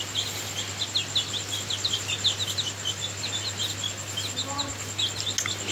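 Asil chicks peeping: many short, high, falling peeps, several a second, with a sharp click near the end. A faint, steady, high pulsing tone runs underneath.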